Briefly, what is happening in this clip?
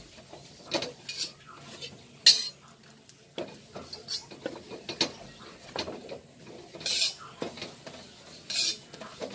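Metal spatula scraping and clinking against a steel wok as a wad of paper towels wipes lard around the hot pan while seasoning it: irregular scrapes with a few sharper knocks.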